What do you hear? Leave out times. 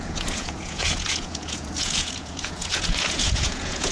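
Knife cutting and scraping meat off a deer's leg bone by hand: irregular short scrapes, crinkles and small clicks as the meat and the sheet under it are handled.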